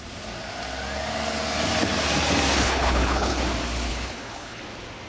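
A small car driving past over the level crossing, its engine and tyre noise swelling to a peak about two and a half seconds in and then fading away.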